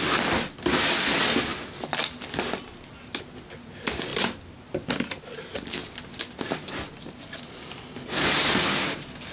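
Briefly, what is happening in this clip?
Packing tape on a cardboard shipping box being slit with a knife and pulled off.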